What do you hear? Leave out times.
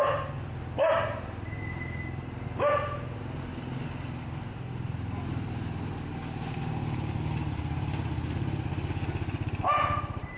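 A dog barking.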